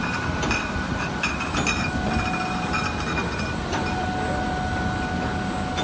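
Rotary glass-bottle filling and capping machine running: a steady mechanical clatter with scattered sharp clinks, thickest in the first half, as bottles and parts knock together. Steady whining tones sit over it, and a lower one comes in about halfway through.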